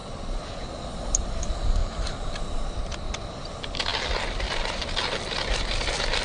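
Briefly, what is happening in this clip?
Light clicks of coffee beans going into a hand coffee grinder.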